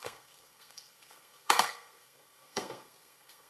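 Metal ladle knocking against a stainless steel tray three times while ladling meat sauce, each knock ringing briefly; the second, a little before the middle, is the loudest.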